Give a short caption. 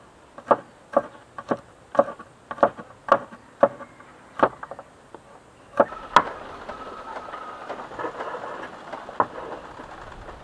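A kitchen knife chopping on a wooden cutting board.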